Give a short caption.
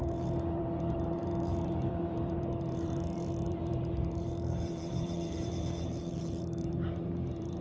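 A steady mechanical drone, like a motor running at constant speed, holding one unchanging pitch throughout.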